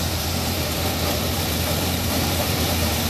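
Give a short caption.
Tractor engine running steadily while driving a grinder-mixer that is grinding ear corn, a low engine hum under a dense rushing grinding noise.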